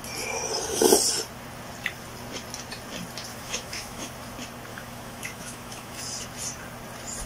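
Noodles slurped in off chopsticks, a short hissing slurp about half a second in, followed by faint wet mouth clicks of chewing.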